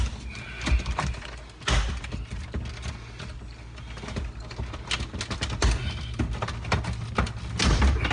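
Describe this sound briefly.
Plastic center console trim panel of a 2018 Chevy Tahoe being worked up and pulled loose by hand, giving an irregular series of sharp clicks and knocks as its tight retaining clips snap free.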